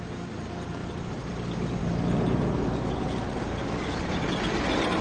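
Engines of a military convoy, a jeep and an armoured personnel carrier, running as the vehicles drive, getting louder from about one and a half seconds in.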